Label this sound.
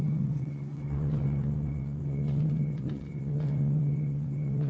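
film score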